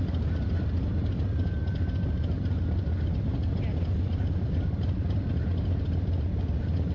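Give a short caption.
Harley-Davidson Dyna Low Rider's Evolution V-twin engine idling steadily at a stop.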